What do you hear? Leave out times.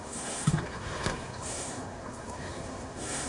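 Hands wrapping raw bacon slices around a stuffed pork neck: faint squishing and handling noises with scattered small clicks and soft rustles, and two dull knocks.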